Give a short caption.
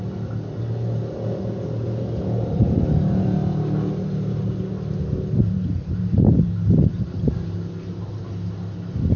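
Water pouring from a hose into a fish pond, splashing steadily, with a low steady hum underneath.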